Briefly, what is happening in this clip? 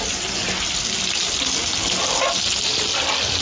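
Chicken pieces in masala frying in a kadai, a steady sizzle with a metal spatula scraping and stirring now and then.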